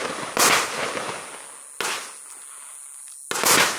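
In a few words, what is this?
fireworks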